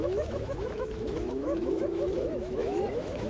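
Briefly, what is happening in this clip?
A chorus of spotted hyenas calling: many overlapping cries swooping up and down in pitch, as rival clans clash.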